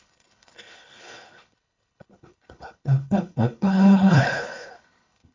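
A man's breathing, then a few short clicking mouth sounds and brief voiced grunts, and a held hum about three and a half seconds in.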